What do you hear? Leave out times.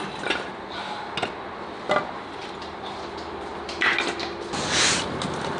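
Kitchen work: irregular knocks and clinks of utensils against dishes and pans.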